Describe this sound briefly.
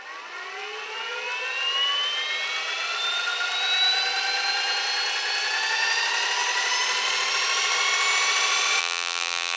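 CYC X1 Pro gen 1 mid-drive motor and its reduction gearbox spinning up with no load.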